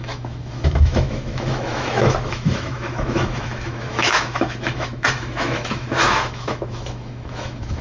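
Irregular knocks, clicks and short rustles from things being handled, the loudest a rustle about four seconds in, over a steady low hum.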